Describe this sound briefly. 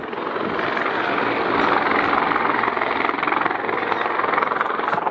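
Piston engine and propeller of a Cirrus light aircraft running close by on the ground.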